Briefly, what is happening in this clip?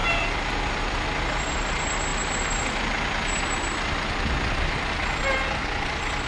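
Fire engines' diesel engines running as the trucks roll slowly past one after another: a steady truck rumble with a few brief knocks.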